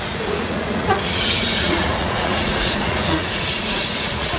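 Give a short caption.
Coal train's steel hopper cars rolling past: a continuous rumble of wheels on rail with repeated clacks over the rail joints and thin, high wheel squeal that comes and goes.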